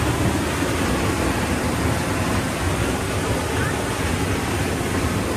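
Giessbach Falls: a loud, steady rush of falling water.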